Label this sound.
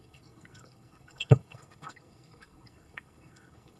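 coffee grinder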